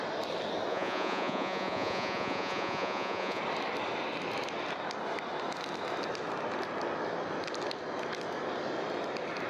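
Heat gun's fan motor blowing hot air steadily onto old laminate to soften its glue. Scattered clicks and light scraping come from a metal blade prying the sheet up.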